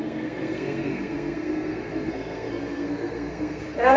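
A steady low background hum with faint held tones, no speech.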